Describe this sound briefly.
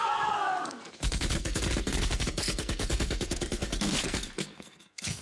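Film battle-scene gunfire: men shouting over shots.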